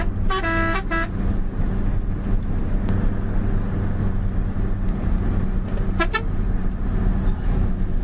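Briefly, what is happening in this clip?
Mitsubishi Fuso truck's diesel engine running steadily on the move, heard from the cab.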